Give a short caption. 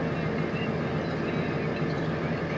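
Tractor diesel engine running at a steady idle, an even low hum with no change in speed.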